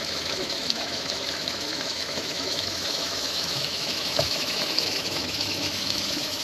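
A wide pan of liver stew sizzling with a steady hiss. A wooden spatula knocks against the pan twice, about halfway through and near the end.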